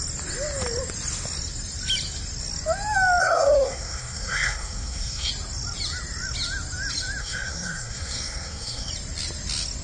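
Birds calling outdoors: a loud drawn-out falling call about two and a half seconds in, then a quick run of about eight short repeated chirps a few seconds later, over a faint high pulsing in the background.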